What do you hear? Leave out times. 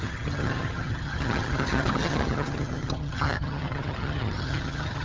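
Wind rushing over the camera microphone on a fast downhill mountain bike descent, with tyres rolling over a dirt trail and frequent knocks and rattles from the bike over bumps.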